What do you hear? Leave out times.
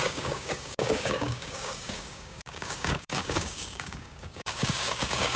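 Paper packaging and tissue paper rustling and crinkling as luxury items are unwrapped by hand, with small taps and clicks.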